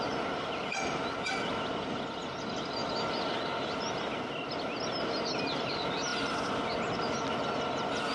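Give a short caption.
Freightliner Class 66 diesel locomotive hauling loaded hopper wagons, approaching and passing close by, its engine steadily growing louder. Wheels squeal on the curved track, with a few short sharp hisses as it passes.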